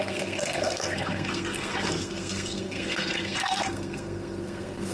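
Milk pouring from a jug into a steel pot of cooked rice, a stream that thins out to drips. A short knock comes about three and a half seconds in.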